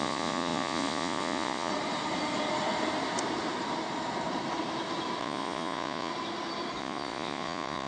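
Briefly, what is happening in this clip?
A Class 313 electric multiple unit pulls away, its traction motors giving a whine in several tones that rise slowly in pitch over the rumble of the wheels, fading as the train draws off.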